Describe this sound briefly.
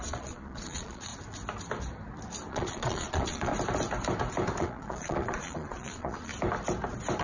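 Hands pressing and spreading crumbly ma'amoul dough into an aluminium baking tray: irregular soft rubbing, patting and scraping of dough against the metal.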